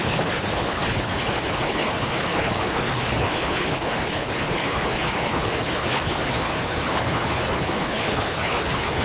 Taomi River, 埔里鎮桃米里 - Insect sounds
Early morning, Birds singing, Insect sounds
Zoom H2n MS+XY